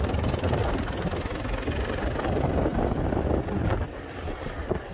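Low, steady rumbling of wind buffeting the phone's microphone, with fabric rubbing over the microphone as the phone is held against clothing.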